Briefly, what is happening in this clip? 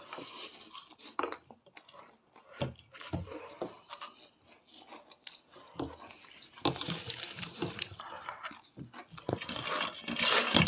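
Several people crunching and chewing cheese balls, eating them straight off plates without using their hands: scattered crisp crunches.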